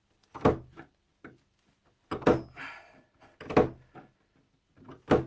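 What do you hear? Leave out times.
Wood chisel cutting a notch into a timber upright: a series of sharp, irregular knocks with fainter ticks between, about six loud ones.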